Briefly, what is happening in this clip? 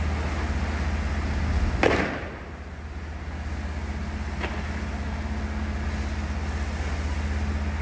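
Fire engine running with a steady low drone over the broad rushing noise of cars burning.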